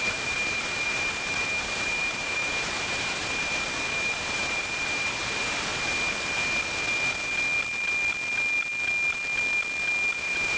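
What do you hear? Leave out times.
NOAA 19 weather satellite APT signal on an FM radio receiver.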